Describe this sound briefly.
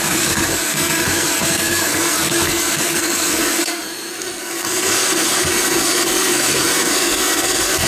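Electric hand mixer beating mascarpone into whipped egg yolks.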